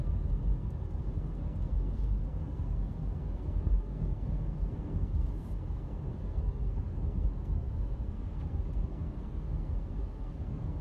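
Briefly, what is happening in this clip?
Steady low rumble of a car driving on a wet road, heard from inside the cabin, with a few faint clicks.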